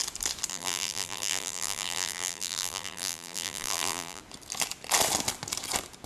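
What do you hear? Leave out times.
Foil wrapper of a Select Soccer trading-card pack being torn open and crinkled.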